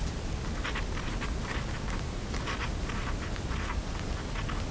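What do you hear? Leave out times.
Pencil writing on brown paper: short scratchy strokes of handwriting coming in irregular clusters.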